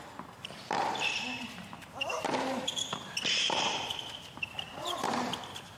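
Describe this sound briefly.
Tennis rally on a hard court.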